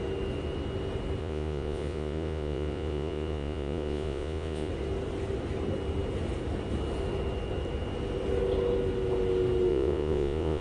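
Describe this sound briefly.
Interior sound of a moving SMRT C751B metro train.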